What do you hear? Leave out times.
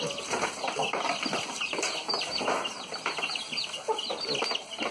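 Chickens and piglets feeding together at a trough: a dense, irregular patter of pecks and chomps, with hens clucking.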